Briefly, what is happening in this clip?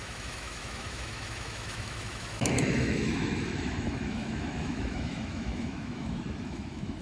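Steady low rumble of street traffic.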